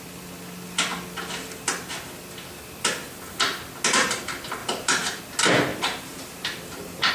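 Irregular metallic clicks and knocks of brake parts being handled as the flexible brake hose and its spring clip are fitted at the front caliper, about a dozen over six seconds, the loudest about three-quarters of the way through.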